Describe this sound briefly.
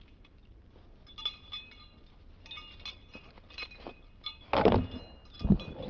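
A dog's collar tags jingling and clinking as it runs, over a steady low outdoor rumble.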